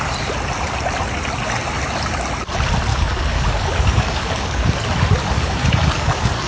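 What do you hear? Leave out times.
Creek water flowing and rippling, a steady rushing.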